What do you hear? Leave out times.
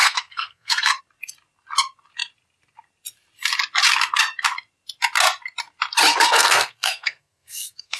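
Small magnetic balls clicking and rattling against one another in short irregular bursts, with single sharp clicks and pauses between them.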